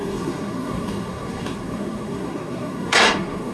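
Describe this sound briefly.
Tea pouring from a teapot into a glass mug over a steady low hum.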